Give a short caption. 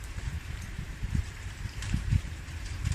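Meat being threaded onto metal skewers: scattered light clicks and taps of the skewers and handling at the table over a soft steady outdoor hiss.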